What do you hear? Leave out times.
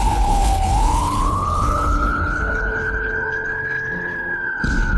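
Wailing siren.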